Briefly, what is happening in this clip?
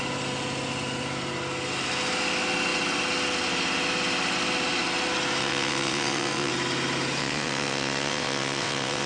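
Brand-new built 350 Chevy V8 marine engine running steadily at a fast idle on its first break-in run.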